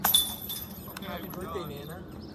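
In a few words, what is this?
disc golf basket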